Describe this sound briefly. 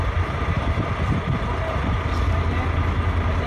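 An engine running steadily at idle: a continuous low hum with a faint steady whine above it.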